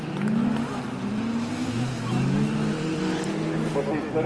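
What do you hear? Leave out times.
Bilcross race car engines revving hard, their pitch climbing and dropping again and again through gear changes, with tyres skidding on loose gravel.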